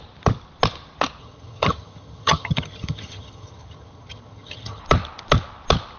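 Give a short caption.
Kindling being split with a knife on a wooden chopping log.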